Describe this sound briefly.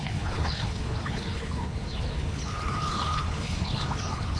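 Small waves of Lake Michigan lapping and washing over a pebbly shoreline, over a steady low rumble.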